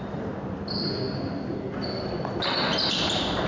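Table tennis ball being served and rallied: a quiet start, then, a bit past halfway, a quick run of sharp clicks as the ball strikes bats and table.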